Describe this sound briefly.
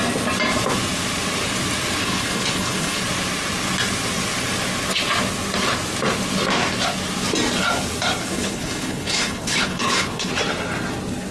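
Diced onions cooking in a little beef bouillon in a cast-iron Dutch oven, with a steady hiss. A spoon scrapes and knocks against the pot again and again as the onions are stirred and scooped out.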